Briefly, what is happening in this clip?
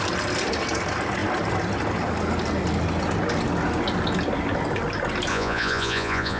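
Simple syrup poured from a plastic gallon jug through a plastic funnel into a quart bottle.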